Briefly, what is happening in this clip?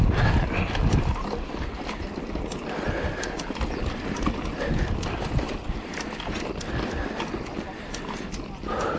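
Mountain bike ridden over a dry dirt track: wind rumble on the microphone and tyre noise on dirt.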